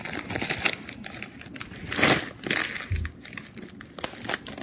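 Plastic candy wrapper of Skittles crinkling as it is handled, irregular rustles with scattered small clicks, loudest about two seconds in.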